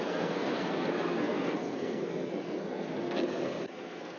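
Steady rushing of wind and water in the shallows, easing slightly about three and a half seconds in, with a small knock just after.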